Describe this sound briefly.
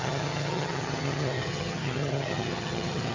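Husqvarna riding lawn tractor's engine running hard and steady.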